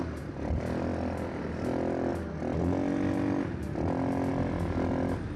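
ATV engine revving up and easing off again and again, the throttle opened in short pulls of about a second each, with a thump about half a second in.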